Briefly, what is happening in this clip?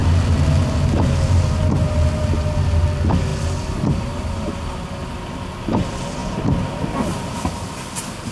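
Rain on a car, heard from inside the cabin: a low road and engine rumble that dies down as the car slows to a stop, with sharp, irregular ticks of raindrops striking the roof and windshield.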